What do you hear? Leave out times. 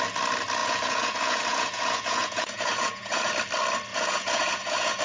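A turning tool cutting into a glued-up block of wood spinning on a wood lathe, with a steady shaving noise broken by a fast rattle as the edge meets the block's uneven faces.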